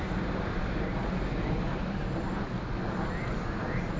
石門區尖鹿里, New Taipei City - Bird and Wind Turbines
Traffic Sound, Bird calls, Wind Turbines
Sony PCM D50 + Soundman OKM II
New Taipei City, Taiwan